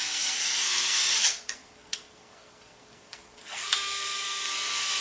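DeWalt 8-volt cordless gyroscopic screwdriver running in two spells of about one and a half to two seconds each, tightening front bumper screws into an RC truck, with a few light clicks in the pause between.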